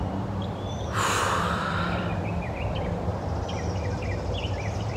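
A woman's long, breathy sigh about a second in, followed by scattered small bird chirps.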